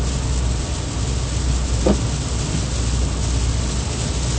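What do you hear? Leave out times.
Steady in-cabin road noise of a car driving on a wet, slushy highway: tyre hiss from the wet pavement over a low engine and road hum.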